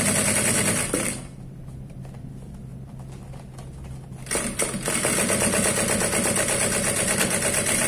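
Jack industrial sewing machine stitching at speed, topstitching around the edge of a padded fabric laptop case. It runs in a short burst of about a second and a half, pauses for about three seconds, then runs again for about four seconds and stops just before the end.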